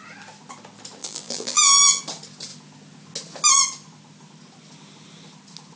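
Squeaky rubber dog-toy ball squeaking twice, about two seconds apart, each a short high squeak.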